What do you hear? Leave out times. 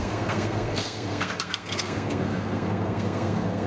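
Steady mechanical hum of commercial kitchen ventilation, with a few short knocks of utensils against the steel trays and counter.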